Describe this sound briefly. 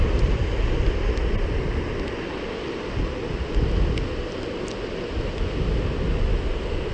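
Steady rush of a rocky stream running through rapids.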